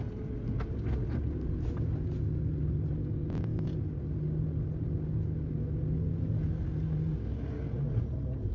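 Excavator diesel engine and hydraulics running under load, heard from inside the cab as the boom swings and lifts the bucket. The engine note is a steady low hum that holds a slightly higher pitch from about two seconds in until near the end, with a few sharp knocks and rattles from the cab.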